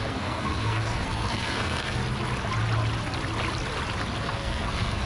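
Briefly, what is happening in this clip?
Splash-pad fountain jets spraying and water running across the wet floor: a steady rushing hiss over a constant low rumble.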